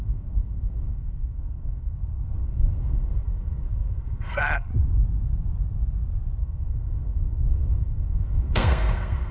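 A steady low rumble, then a single starter's pistol shot near the end that starts the race, sharp and loud with a long echoing tail.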